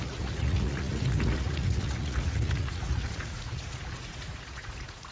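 Rain falling, a dense hiss of fine ticks over a low rumble, fading steadily away toward silence.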